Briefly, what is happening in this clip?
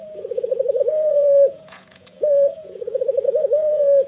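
Barbary dove (puter) cooing over and over.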